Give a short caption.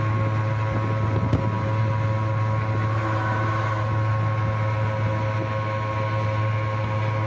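Suzuki two-stroke van engines running at steady, unchanging revs during a road race, over a steady rushing noise.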